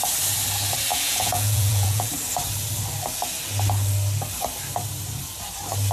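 Wooden spatula stirring and tossing whole boiled baby potatoes in a nonstick pan, with irregular knocks and scrapes against the pan over a soft sizzle of coconut oil and spices on low heat. A low hum comes and goes several times.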